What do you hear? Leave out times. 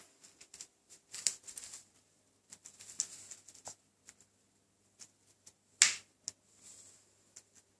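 Vertical blind slats and their bottom weights and chain clicking and rustling as a British Shorthair cat paws and noses in among them. The clicks come scattered and light, with one sharp louder click late on.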